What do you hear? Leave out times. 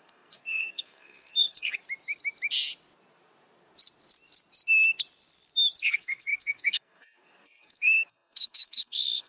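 House sparrow chirping.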